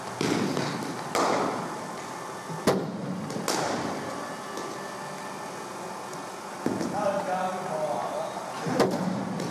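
A hard cricket ball striking the bat and hard surfaces in an indoor net hall: sharp, echoing cracks coming in three pairs a little under a second apart, the loudest about two and a half seconds in. Voices talk briefly in the later part.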